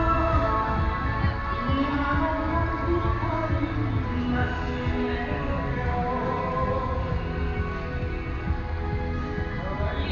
walking on the Road, Traffic Sound, Various shops voices, Walking towards the park direction